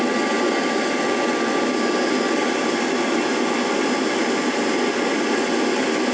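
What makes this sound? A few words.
cutter motor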